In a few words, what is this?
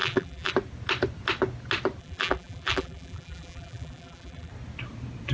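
controller button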